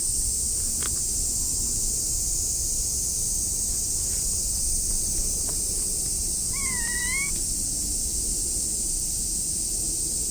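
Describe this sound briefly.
A crow cawing outdoors.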